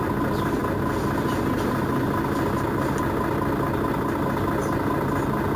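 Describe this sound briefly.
Mercedes-Benz Citaro city bus engine idling at a stop.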